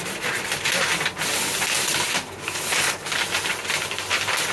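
Butcher paper rustling and crinkling in irregular bursts as it is handled and folded over a twisted T-shirt.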